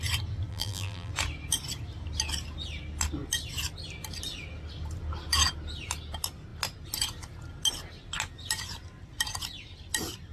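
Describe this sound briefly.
Metal spoon clinking and scraping against a ceramic bowl as sliced green mango is tossed in shrimp-paste chili sauce.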